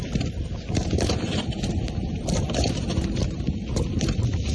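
Mountain bike descending a rough dirt trail: tyres rumbling over the ground and the bike rattling, with sharp knocks over bumps and wind on the microphone.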